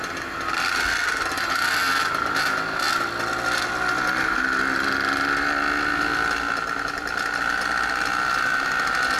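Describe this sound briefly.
Small two-stroke moped engines running under way, with a steady buzzing drone.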